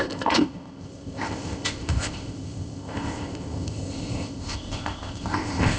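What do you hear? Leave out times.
Large tailor's scissors cutting out a paper collar pattern.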